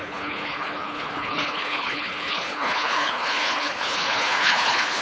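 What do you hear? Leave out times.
Gulfstream V business jet's two Rolls-Royce BR710 turbofans on landing approach with gear down.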